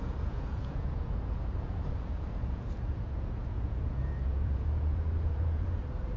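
City street traffic: a steady low rumble of passing vehicles with a general traffic hiss, growing louder for a second or two about four and a half seconds in.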